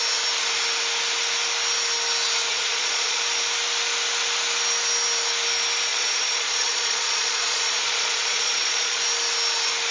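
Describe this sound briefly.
Sliding mitre saw running steadily with a constant whine while its blade nibbles a series of shallow kerfs into hardwood to cut out a recess.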